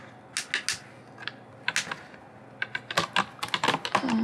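Plastic laptop display bezel being fitted and pressed onto the screen lid: sharp plastic clicks as its clips snap into place, a few scattered at first, then a quick run of clicks in the last two seconds.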